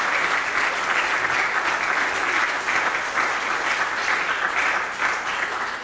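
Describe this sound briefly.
Audience applauding.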